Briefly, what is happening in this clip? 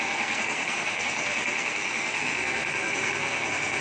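Small rice mill running steadily, its engine and milling machinery making an even mechanical drone with a constant hiss as milled rice pours through the chutes.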